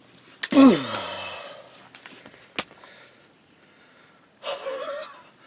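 A man's excited gasping cry about half a second in, falling steeply in pitch, then a sharp click near the middle and a second, shorter breathy exclamation near the end.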